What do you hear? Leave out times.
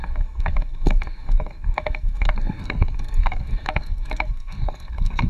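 Mountain bike rattling over a rough dirt singletrack: a rapid, irregular stream of sharp knocks and clatters over a steady low rumble.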